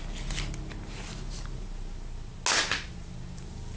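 A drink can's pull tab is snapped open: one sharp crack with a short fizz trailing off, a little past halfway through. A few light clicks come before it.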